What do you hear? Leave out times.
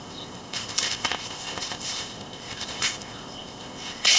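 A few light metal clicks and taps from handling sheet metal.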